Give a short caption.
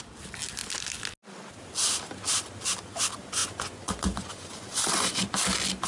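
Hands squeezing and pressing slime and modelling clay, making dense runs of crackling, crinkling and sticky popping. The sound changes several times, with short quiet breaks between.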